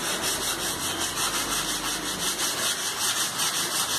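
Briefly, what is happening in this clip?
Wet sandpaper scrubbed hard back and forth over the painted steel of a refrigerator door, in quick, even strokes. It is grinding rust blisters flat, down towards bare metal.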